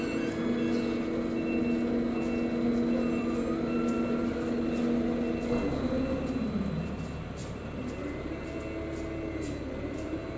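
Ship's cargo crane running with a steady mechanical whine. About six seconds in, the whine slides down in pitch as the hook is lifted free of the rebar bundles, then climbs again near the end. A short high warning beep repeats about once a second.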